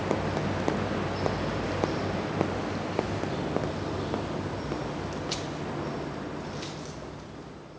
Water drops and moving objects.
Minidisc recording from 1999.
25 February, ~14:00